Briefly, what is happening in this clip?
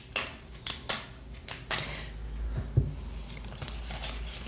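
A new deck of cigano fortune-telling cards being shuffled by hand: a quick, irregular run of sharp card snaps and clicks.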